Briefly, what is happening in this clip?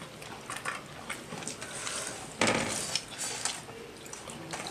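A person eating rice and curry by hand: fingers working the rice on the plate, and chewing. It is heard as faint, scattered short clicks and small mouth noises.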